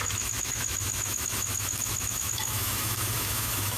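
Sliced onions sizzling and crackling in hot oil in a non-stick pan just after going in, with a steady low hum underneath.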